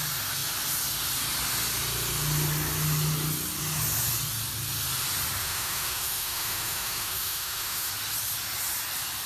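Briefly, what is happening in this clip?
Compressed-air paint spray gun spraying a coat of adhesion promoter onto a plastic car bumper: a couple of short bursts from the trigger.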